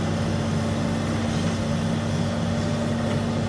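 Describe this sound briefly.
Matador crawler excavator's diesel engine running steadily under load as it digs and swings.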